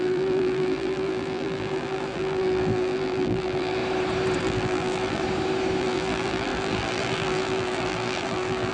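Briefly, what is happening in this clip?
Airbus A319 airliner taxiing, its twin jet engines at idle thrust: a steady whine over a broad rush of engine noise.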